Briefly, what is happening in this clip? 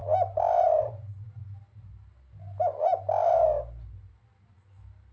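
Caged spotted dove (derkuku), a 'kuk 3' singer, cooing.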